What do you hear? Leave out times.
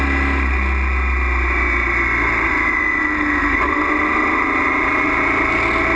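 Honda Africa Twin's V-twin engine running on the move, its pitch rising and falling with the throttle, with heavy wind rumble on the bike-mounted microphone.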